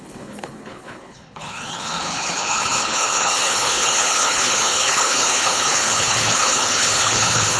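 Bench drill press's 710-watt brushed motor switched on about one and a half seconds in, its whine rising as it spins up, then running steadily at speed. In the later seconds a lower grinding sound is added as the 3 mm center drill bites into the nut.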